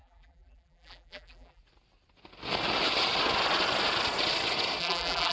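Ground spinner firework (chakri) catching about two and a half seconds in and spinning with a loud, steady hissing rush, after a couple of faint crackles from the fuse.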